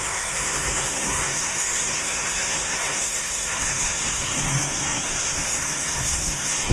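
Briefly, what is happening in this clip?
Arcair arc cutting torch working on a railroad tie.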